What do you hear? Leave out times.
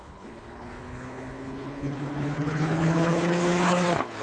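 Mk7 Volkswagen Golf GTI's turbocharged four-cylinder, fitted with a Borla S-Type exhaust, accelerating hard past the microphone.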